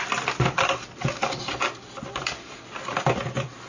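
Clear plastic coin capsule handled with cotton-gloved hands: a run of small irregular clicks and taps as the capsule is opened and a silver coin is seated in it.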